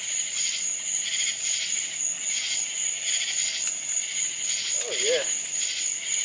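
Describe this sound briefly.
Summer night chorus of insects and frogs.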